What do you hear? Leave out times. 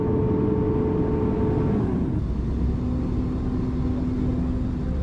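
Heavy truck diesel engine running under load at raised revs.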